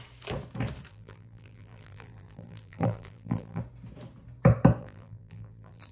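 Tarot deck being shuffled and cut by hand: scattered soft card taps and slaps, with sharper taps about three seconds in and a close pair near the five-second mark.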